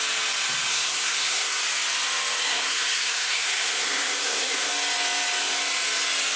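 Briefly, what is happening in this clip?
Electric heat gun running steadily, its fan making a constant rushing noise with a faint whine, as it is used to melt old lead solder and strip paint from car body panels.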